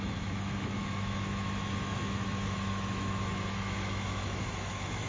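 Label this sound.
aircraft engine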